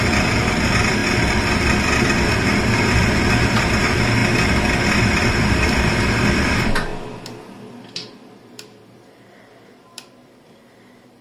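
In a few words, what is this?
machine noise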